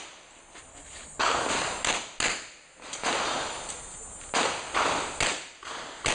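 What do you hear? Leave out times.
Pistol shots fired in a long string, often as quick pairs.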